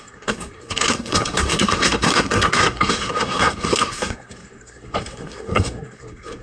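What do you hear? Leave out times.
Thin plastic optical film sheets and the diffuser plate of an LED TV panel being lifted off and handled by hand: irregular crackling, clicks and clatter of the stiff plastic.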